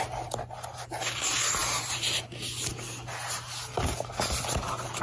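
Pages of a hardback book being turned and handled: paper rustling, with a few sharp taps in the second half.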